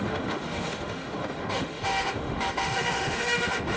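Moving bus with steady engine and road noise. A horn honks twice, a short blast about two seconds in, then a longer one of over a second.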